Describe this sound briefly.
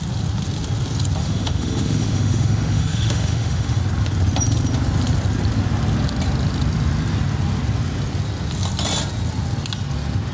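Steady low rumble of street traffic, with faint clicks and scrapes of a metal spatula on a flat iron griddle.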